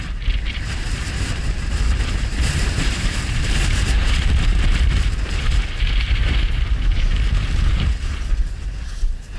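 Wind buffeting the camera microphone: a continuous low rumble with a rushing hiss that grows louder through the middle and eases off near the end.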